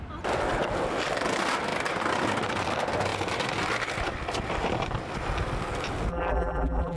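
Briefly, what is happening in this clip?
Skateboard wheels rolling on concrete and boards clattering as skaters fall.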